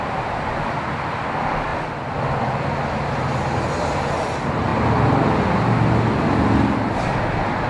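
A motor vehicle driving, a steady engine hum under road and wind noise, growing a little louder about five seconds in.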